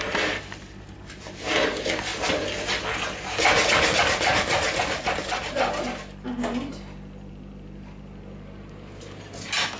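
A spoon stirring and scraping cake batter in a plastic mixing bowl in rapid, even strokes, stopping about six and a half seconds in.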